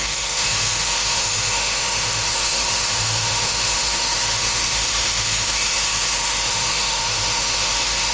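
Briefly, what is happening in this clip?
Sheep-shearing handpiece running steadily with a high-pitched drill-like whine as it cuts through the fleece.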